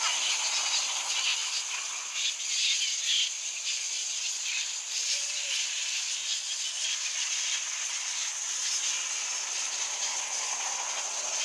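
The din of a huge flying fox colony in flyout: a dense, continuous mass of high-pitched squeaks and chatter over a steady high hiss.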